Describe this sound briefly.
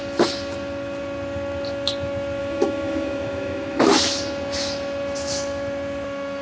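A steady, low hum.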